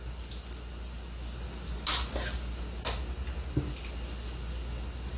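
A metal spoon clicking a few separate times against the pot and the plastic blender jar, with one dull thump near the middle, as soft cooked rice is scooped into the jar. A low steady hum runs underneath.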